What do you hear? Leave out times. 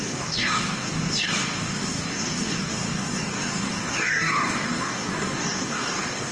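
Three high, quickly falling calls from an animal, the third the loudest, with a few faint short chirps. They sit over a steady low outdoor background hum.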